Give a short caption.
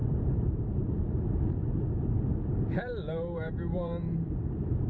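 Steady road and engine noise inside a car cruising at highway speed.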